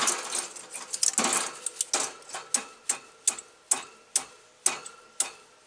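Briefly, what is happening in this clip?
Green-cheeked conure wrestling a pinecone on a wire cage floor.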